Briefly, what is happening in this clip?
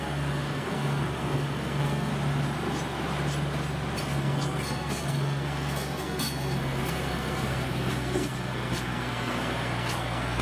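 Diesel train engine running, a steady low drone over rail and wheel noise.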